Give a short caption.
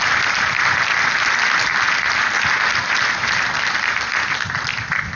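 A large crowd applauding.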